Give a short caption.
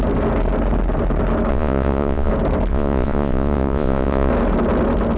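Falcon 9 rocket's first stage, nine Merlin 1D engines, rumbling steadily in ascent, heard from far off on the ground.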